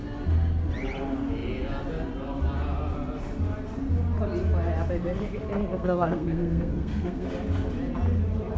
Porto, R. de São Bento da Vitória - street ambience
street ambience before noon
Oporto, Portugal, 12 October 2010, 11:45